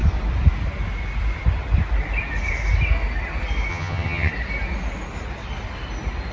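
Wind rumbling and buffeting on the microphone in uneven gusts, with faint songbirds chirping in the background.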